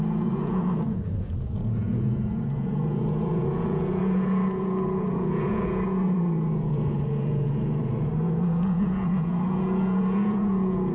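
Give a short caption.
RiMO electric go-kart motor whining while driving laps, its pitch rising and falling with speed through the turns.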